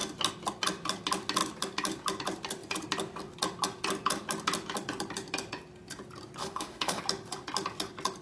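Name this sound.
stirring rod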